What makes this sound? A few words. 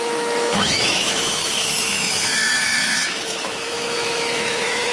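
miter saw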